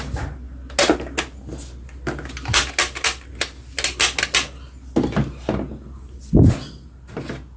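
Plastic foam-dart toy gun being handled and worked: clusters of sharp plastic clicks and clacks, then one heavier thump about six seconds in.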